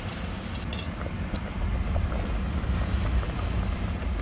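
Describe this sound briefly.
Wind buffeting the microphone.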